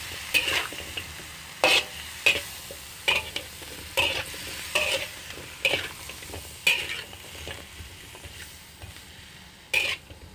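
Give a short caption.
Metal spatula scraping and knocking against a wok while stir-frying sliced bitter melon, over a steady sizzle.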